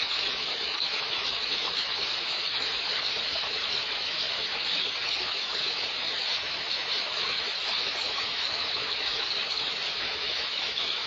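Backyard fountain's bubbler jets splashing steadily into a raised pond, a continuous hiss of falling water heard through a security camera's microphone.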